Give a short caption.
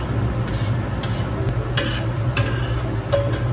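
Beaten eggs sizzling in a stainless-steel frying pan while a spatula stirs and scrapes them, with a steady low hum underneath.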